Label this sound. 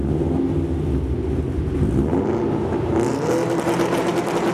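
car engine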